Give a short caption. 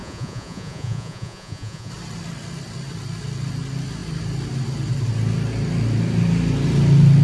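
A motor vehicle's engine running.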